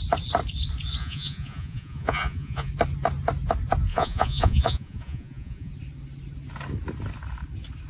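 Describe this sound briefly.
Cleaver chopping garlic on a round wooden chopping board.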